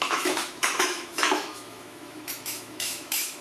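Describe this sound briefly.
Metal spoon clinking and scraping against a stainless-steel cooking pot as food is stirred and scooped, in an irregular run of sharp clinks.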